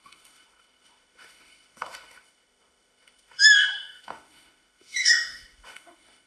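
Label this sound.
puppy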